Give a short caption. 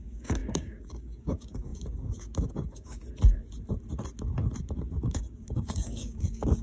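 Fine-tip marker pen writing on paper: irregular scratchy strokes of the tip, with a few louder knocks.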